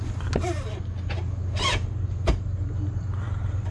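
Engine oil dipstick clicking and scraping in its metal tube as it is drawn out and pushed back in, with one sharp knock about two and a half seconds in, under a steady low hum.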